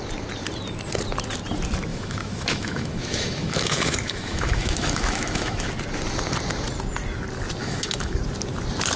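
Mesh fishing keepnet being handled: scattered rustles and light clicks, with a louder burst of rustling about three and a half seconds in and again near the end.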